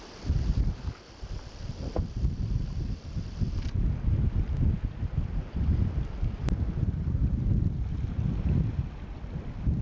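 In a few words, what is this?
wind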